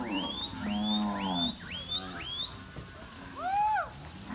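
A herd of cattle mooing, with long low calls in the first two seconds. Over them come about five short high notes sweeping upward, one after another, then a loud arching call about four seconds in.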